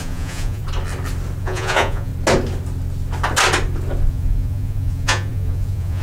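Four short knocks or clunks, spread over a few seconds, the loudest a little past the middle, over a steady low hum.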